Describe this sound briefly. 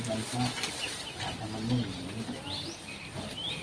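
Birds chirping.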